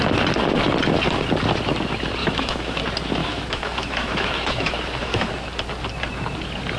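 Hoofbeats of several horses ridden away over rough ground, a scattered clatter of strikes that grows fainter as they go.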